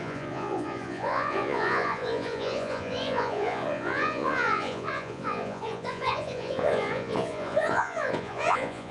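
Many children's voices talking and calling out at once, overlapping in a busy, continuous chatter.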